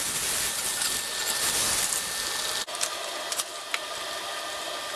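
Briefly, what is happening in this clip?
Hake fillets sizzling in a ridged cast-iron grill pan, with scattered clicks and scrapes of metal utensils against the pan.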